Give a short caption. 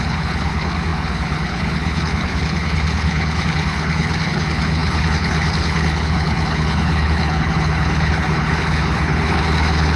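EMD GP40-2 and MP15E diesel locomotives running as they approach and pass at the head of a freight train: a steady deep engine drone that grows louder as they draw near.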